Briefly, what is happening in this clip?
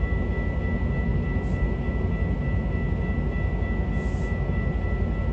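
Metra bilevel commuter train cars rolling past at close range: a steady rumble and clatter of wheels on rail.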